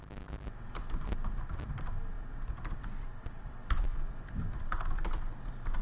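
Computer keyboard keystrokes: irregular typing of a command line, with uneven gaps between clicks.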